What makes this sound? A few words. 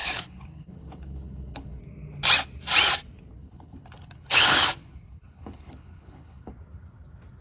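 cordless drill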